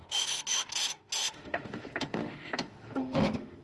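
Hand socket ratchet clicking in about four quick strokes, then scattered metal clicks and knocks of tools and parts, with two louder knocks near the end.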